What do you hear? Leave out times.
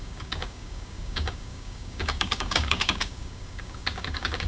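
Computer keyboard typing in short bursts of keystrokes with pauses between.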